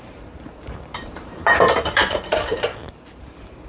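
Pots and utensils clattering: a couple of light clicks, then a burst of metal clinks and clatters about one and a half seconds in that lasts about a second.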